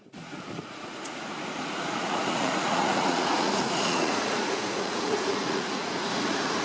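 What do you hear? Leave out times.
XPT diesel express train passing through a station without stopping, with its wheels running on the rails and its power cars.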